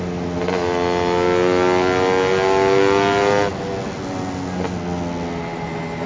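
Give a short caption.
Lambretta two-stroke single with a TS1 230 kit, running through a SIP Nordspeed exhaust and heard from the saddle while riding.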